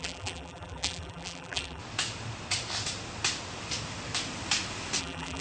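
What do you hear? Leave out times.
Ski-pole tips clicking on asphalt as roller skiers skate and pole toward the microphone.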